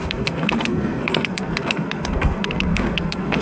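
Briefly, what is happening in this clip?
Footsteps crunching on a dirt and gravel hiking trail.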